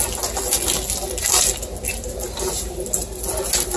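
Hands patting and rubbing seasoning into the skin of a raw spatchcocked turkey: faint, irregular soft pats and rubs.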